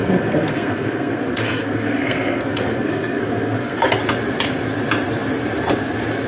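Chicken simmering in sauce in a frying pan, a steady low bubbling hiss, with a few light clicks of a metal fork against the pan and cookware, the sharpest about three and a half seconds in.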